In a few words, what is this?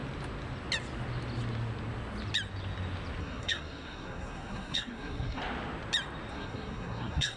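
coot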